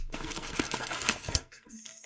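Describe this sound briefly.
Cardboard trading-card hobby box (Panini Select Euro 2020) being torn open by hand: irregular ripping and scraping of card, mixed with the crinkle of foil card packs being handled.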